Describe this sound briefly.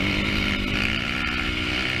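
Honda CRF250R's single-cylinder four-stroke engine running at a steady speed under way.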